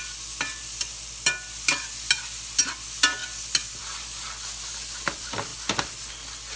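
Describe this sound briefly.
Sliced mushrooms sizzling in butter in a hot cast iron skillet, with a spatula clacking and scraping against the pan as they are stirred.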